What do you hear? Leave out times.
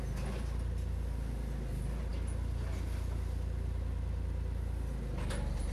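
Backhoe loader's engine running steadily under working load as the hydraulic arm digs out and shoves over a lemon tree.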